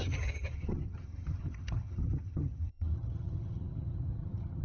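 A run of dull thumps and knocks over the first three seconds. After a brief break comes a steady low hum with nothing else standing out.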